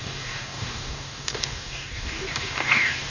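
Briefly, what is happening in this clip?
Crows cawing faintly.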